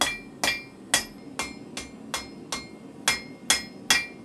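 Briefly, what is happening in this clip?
Hand hammer striking red-hot spring steel on an anvil while forging.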